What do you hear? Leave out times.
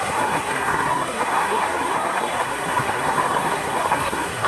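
Steady road traffic noise of passing vehicles.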